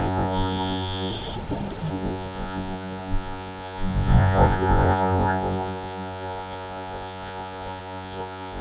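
Underwater sound of scuba divers' exhaled air bubbles gurgling, loudest in a burst about three and a half to four and a half seconds in, then settling to a steadier low rush.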